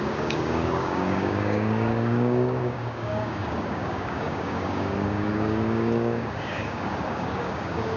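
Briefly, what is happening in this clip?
Indistinct voices talking over the steady rumble of idling emergency vehicles and freeway traffic, with a couple of sharp clicks.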